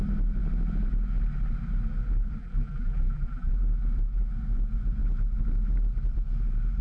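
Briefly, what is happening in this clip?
Porsche 911 (996) flat-six engine running as the car drives on the road.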